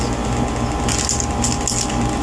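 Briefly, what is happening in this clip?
Light clicks and taps of small plastic toys being handled and set down, a toy trolley suitcase and a toy hair dryer, over a faint steady background hum. There are a handful of short sharp clicks.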